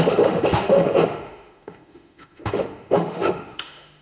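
Jeweller's piercing saw cutting through a 16k gold ring held against a wooden bench pin: rapid rasping strokes of the fine blade. There are two runs of strokes, the first over about the first second and a half and the second near the end, with a pause of about a second between them.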